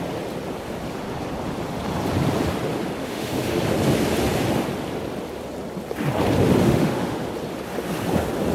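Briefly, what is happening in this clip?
Wind rushing over the microphone of a camera moving along at riding speed.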